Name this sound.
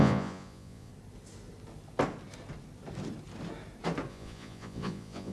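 thumps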